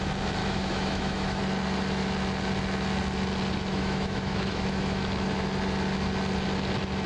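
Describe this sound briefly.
Light aircraft engine and propeller running steadily in cruise, a constant loud drone with a strong low hum, mixed with wind rushing over the externally mounted microphone.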